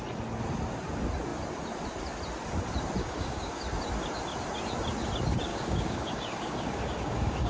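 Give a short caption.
Outdoor yard ambience: a steady hush with a low rumble beneath, and faint songbirds chirping in quick runs of short high notes on and off. A few brief low bumps stand out.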